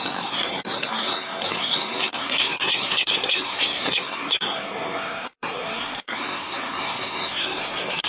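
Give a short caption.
Woodland ambience on a nest-camera microphone.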